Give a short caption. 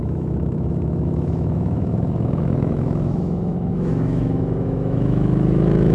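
Cruiser motorcycle engine running on the open road.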